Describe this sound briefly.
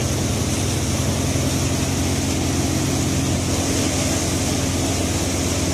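Multicrop thresher running steadily while threshing paddy: a continuous low mechanical hum under a constant rushing noise of straw and chaff being blown through the machine.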